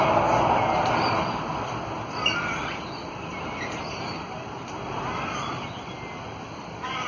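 Twenty-eight parrots (Australian ringnecks) giving short chattering calls several times, with a quick warbled call near the end. A broad rush of background noise is loudest in the first couple of seconds and then fades.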